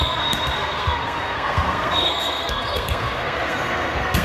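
Echoing gymnasium noise from volleyball play: balls thudding on the hardwood floor, two short high squeaks, and a sharp smack near the end, over a steady wash of voices in the hall.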